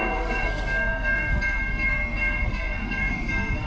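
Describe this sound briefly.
An approaching locomotive's air horn sounds two long blasts for the crossing, over the steady, rapidly repeating ring of the crossing's warning bell and a low rumble from the train.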